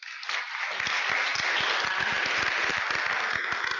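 Audience applauding in a hall. The applause starts just after a talk ends, builds over the first second, holds steady and dies away near the end.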